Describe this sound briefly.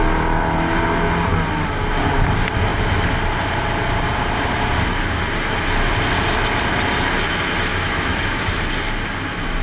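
1994 Rover 620 Si Lux's Honda F20Z1 2.0-litre SOHC four-cylinder engine driven hard, its note rising and falling with the throttle and gear changes, over steady road and wind noise.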